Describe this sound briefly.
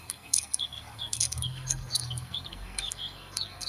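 Small birds chirping in many short, high notes, faint over a low background rumble.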